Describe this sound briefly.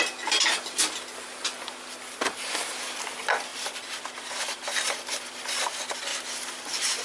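Hand tools and small metal parts being handled during engine repair work: scattered light clinks, taps and rubbing.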